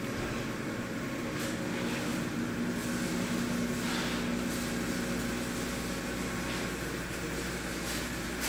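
Saltwater reef aquarium equipment running: pumps humming steadily over a hiss of moving water, with a few faint splashes or clicks.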